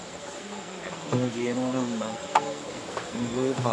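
Night insects, crickets among them, chirping steadily in the background, with a man's voice coming in near the end.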